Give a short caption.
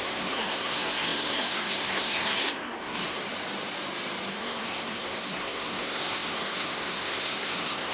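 Air-fed paint spray gun hissing steadily as it sprays high build primer at low pressure, with a few brief breaks.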